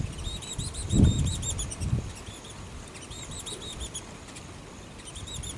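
Baya weavers chattering: three runs of quick, high, squeaky chirps. A few low thumps, the loudest about a second in, sound under them.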